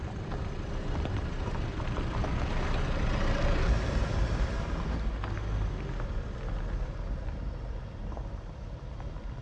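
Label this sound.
vehicle engine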